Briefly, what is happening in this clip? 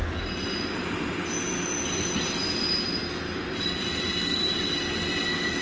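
A KiHa 110 series diesel railcar moves slowly out of a siding, its wheels squealing in several thin, high, steady tones over a low running rumble.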